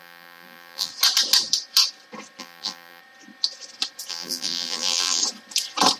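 Handling noises from a diamond painting canvas and its plastic cover being laid out and measured with a soft tape measure: a string of sharp clicks and taps about a second in, then crinkling rustles of the plastic film.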